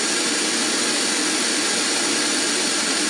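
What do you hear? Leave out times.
Pink noise played through a Diamond Audio MS Pro 65 6.5-inch pro-audio-style midrange speaker in a motorcycle fairing pod.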